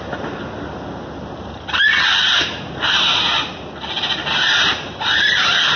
Sound effects > Animals
An angry raccoon or two in the woods at night near my home in Kentucky, at the time. No provocation or abuse occurred, I promise. I just woke up and heard the little guys mad at each other outside.